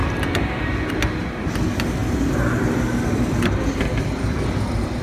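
Sugarloaf claw machine running during a play as its claw moves: a steady low hum with a few faint clicks.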